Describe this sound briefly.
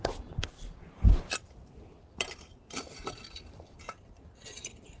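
Scattered clinks and knocks of a steel shovel blade being set down and shifted on a stack of bricks.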